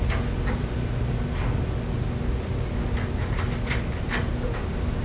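Scattered light clicks and taps from hands working inside the plastic top bowl of a billiard ball polisher while fitting a replacement Velcro strip to its sidewall. A faint low hum sits underneath.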